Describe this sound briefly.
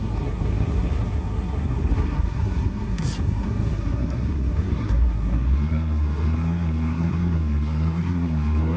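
Ford van's engine running at idle, heard from inside the cab as a steady low rumble.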